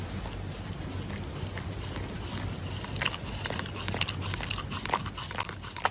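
Dog chewing and biting a paper face mask. It makes crackling, crinkling paper clicks that get busier about halfway through, over a low steady hiss.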